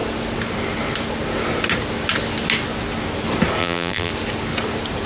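Small sharp clicks and taps of a phone's clip-on camera bezel being worked loose by hand, about half a dozen scattered clicks, the loudest three coming in the middle.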